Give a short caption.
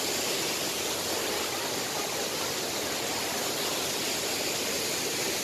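Mantayupan Falls' cascades pouring into their plunge pool: a steady, even rush of falling water with no let-up.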